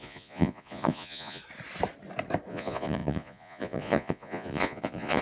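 Cardboard shipping box being worked open with a charger instead of a knife: the tool scrapes and picks at the packing tape, with irregular clicks and taps on the cardboard and a stretch of tearing about one and a half seconds in.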